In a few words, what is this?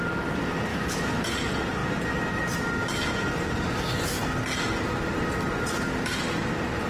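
train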